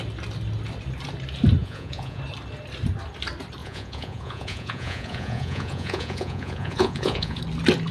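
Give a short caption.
Piglets eating a wet rice mash from a concrete trough.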